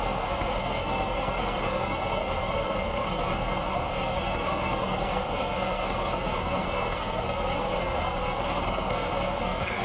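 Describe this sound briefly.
Single-cylinder air-cooled engine of a 1901 Indian Camelback replica motorcycle, running steadily under way.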